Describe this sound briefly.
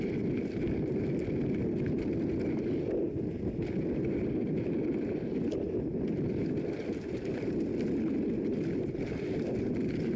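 Steady wind rumble on an action camera's microphone as a mountain bike descends a dirt trail at speed, mixed with the noise of its tyres running over the dirt.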